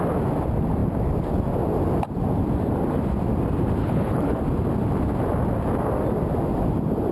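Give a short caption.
Rushing airflow of a paraglider in flight buffeting an exposed camera microphone, a loud steady roar of wind noise.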